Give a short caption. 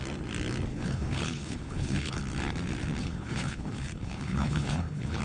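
Engines of several racing ATVs running hard around a dirt motocross track, the throttle surging and easing again and again.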